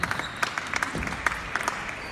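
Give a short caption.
Table tennis balls being struck by bats and bouncing on tables, many sharp irregular clicks from the rally in play and neighbouring tables, over a murmur of voices in a large hall.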